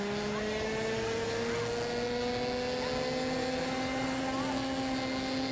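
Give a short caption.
Racing kart engine revving up and down as it laps the circuit.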